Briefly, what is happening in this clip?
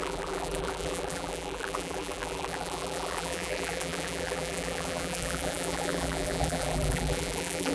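Hail and rain falling on lawn, pavement and a porch deck: a steady hiss of rain peppered with sharp ticks of hailstones striking.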